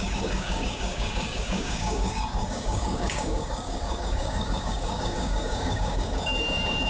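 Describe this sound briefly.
Truck's starter cranking the engine over continuously without it catching, running on its own with no key in the ignition: a starting-circuit malfunction.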